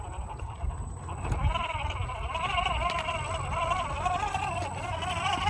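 RC rock crawler's electric motor and gear drivetrain whining, starting about one and a half seconds in. The pitch wobbles up and down a few times a second as the throttle changes. A low rumble of wind on the microphone sits underneath.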